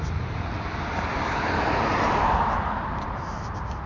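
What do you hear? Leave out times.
A car drives past on the road.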